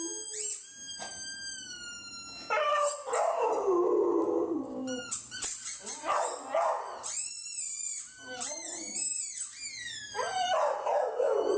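American bulldog howling: long drawn-out notes that fall in pitch, broken into shorter calls in the middle and rising into another long howl near the end.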